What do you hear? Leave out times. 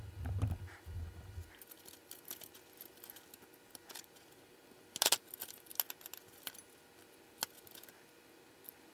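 Scattered light clicks and ticks of small wires, tools and metal parts being handled on a workbench during rewiring. Two spells of low rumble come in.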